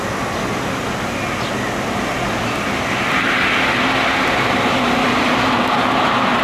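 FS E656 electric locomotive hauling a train of coaches through the yard: steady running and rail noise with a low hum, growing louder about three seconds in.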